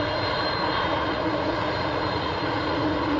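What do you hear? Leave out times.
Airbus A300-600ST Beluga's twin turbofan engines whining as the aircraft rolls along the runway after landing, the main tone sinking slowly in pitch.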